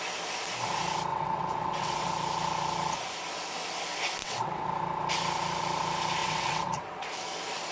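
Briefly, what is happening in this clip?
Airbrush spraying paint onto a fishing lure: a hiss of air that comes and goes as the trigger is worked.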